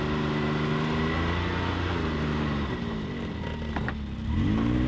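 Can-Am Maverick X3's turbocharged three-cylinder engine running under way, its pitch easing off a little about two and three seconds in. A sharp click comes about four seconds in, then the engine rises in pitch as it accelerates again.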